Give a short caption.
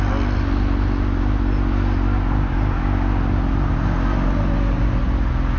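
Motorcycle engine running on the move, its pitch rising and falling a few times as the rider eases on and off the throttle, over a steady low rumble.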